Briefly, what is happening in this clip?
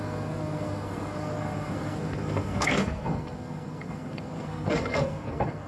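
Hydraulic crawler excavator's diesel engine running steadily under digging load, its note shifting up and down a few times as the hydraulics work.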